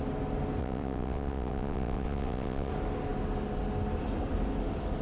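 Heavy-duty diesel pickup engine pulling at wide-open throttle up a steep grade with about 30,000 lbs in tow, heard inside the cab as a steady drone. A steady whine rides over it and fades out about three and a half seconds in.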